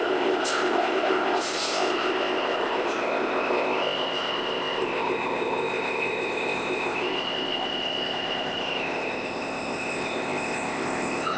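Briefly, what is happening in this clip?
R160 subway train pulling into a station and braking to a stop: wheels running on the rails under a propulsion whine that falls steadily in pitch.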